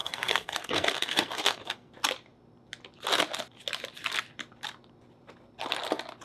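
Printed burger wrapping paper crinkling and rustling in three spells as a burger is folded up in it and set into a disposable clamshell box.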